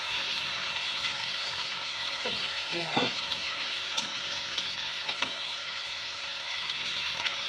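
Pieces of scad sizzling in hot caramel sauce in a pot on a gas burner, a steady frying hiss.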